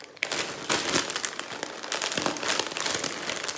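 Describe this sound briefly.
Plastic potato-chip packets crinkling and rustling as hands handle and rummage through them, in stop-start stretches with short pauses.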